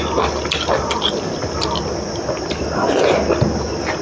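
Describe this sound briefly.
Close-up mouth sounds of a person eating soft khichdi by hand: irregular wet chewing and lip smacks, with many short clicks.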